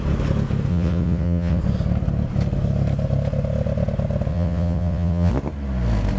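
Nissan 240SX (S13) engine running through its dual-tip exhaust, with a cammed idle; the throttle is blipped once near the end, the pitch rising.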